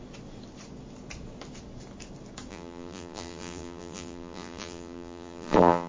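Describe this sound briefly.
Hands kneading and pressing pizza dough in a stainless steel bowl: faint squishing and soft taps.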